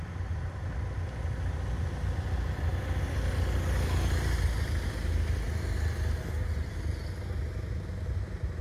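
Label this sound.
motorcycle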